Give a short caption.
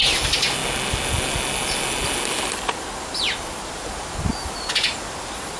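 Birds chirping now and then: a few short, high calls that slide downward, faint over a steady background hiss.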